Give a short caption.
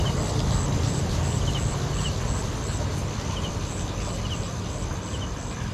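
Outdoor night ambience: insects chirping in short, evenly spaced high pulses over a steady low rumble.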